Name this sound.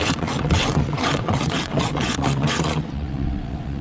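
ratchet wrench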